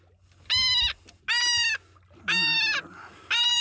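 A gull giving loud, repeated distress calls, about one a second, each a short held cry. It is being handled while line or a hook is freed from its feathers.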